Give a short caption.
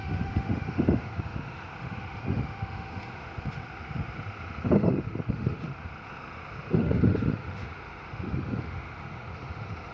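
A vehicle engine idling with a steady drone.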